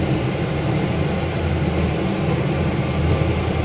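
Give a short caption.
Pyrolysis wood-gas boiler burning hard.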